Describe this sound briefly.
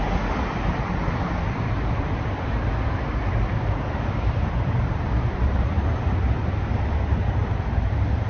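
City traffic passing through an intersection.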